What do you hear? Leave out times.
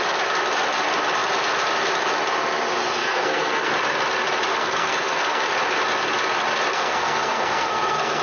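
Vertical milling machine's spindle running with a steady hum, with a few sharp clicks and clinks of the metal part and tools being handled.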